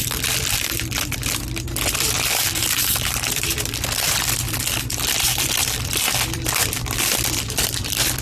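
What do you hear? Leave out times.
Foil wrappers of 2020 Bowman Draft baseball card packs crinkling as they are torn open and handled by gloved hands, an unbroken rustle full of sharp, irregular crackles.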